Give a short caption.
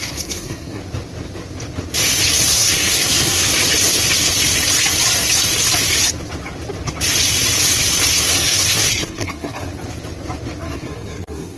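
Kitchen tap water running into a sink during hand dish-washing.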